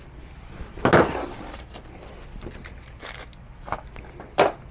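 Small objects being handled and set down on a wooden workbench: a sharp knock about a second in, another near the end, with light clicks and rustling between.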